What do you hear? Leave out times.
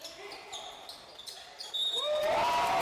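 Basketball game in an echoing sports hall: a ball bouncing on the wooden court with players moving around.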